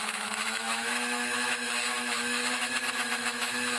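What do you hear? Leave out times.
Quadcopter's four 950 kV brushless motors and propellers whining, the pitch rising and falling with throttle through acro manoeuvres.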